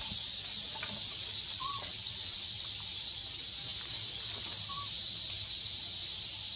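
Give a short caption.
Steady, high-pitched chorus of insects droning without a break.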